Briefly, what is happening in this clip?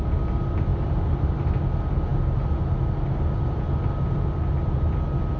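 Inside a Volvo B9TL double-decker bus under way: the steady rumble of its six-cylinder diesel engine and drivetrain mixed with road noise, with a thin, constant high whine over it.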